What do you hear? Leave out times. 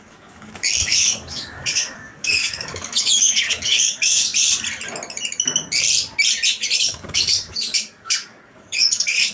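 Caged African lovebirds chirping in rapid, high-pitched bursts.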